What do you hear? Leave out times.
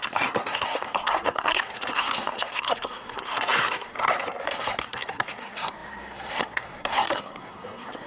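Old paper lining inside a wooden pine gun case rustling and crinkling under a hand, with irregular scrapes and small knocks. The handling comes in bunches.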